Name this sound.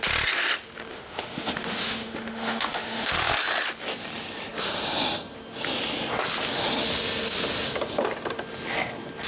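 impact tool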